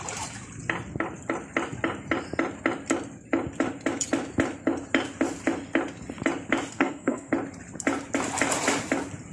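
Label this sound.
splashing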